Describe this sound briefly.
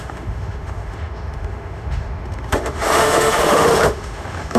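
Snow shovel scraping snow across paved decking in two long pushes.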